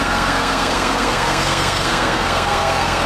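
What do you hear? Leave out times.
Diesel engine of a rough-terrain container handler running under load as its boom lifts a helicopter fuselage.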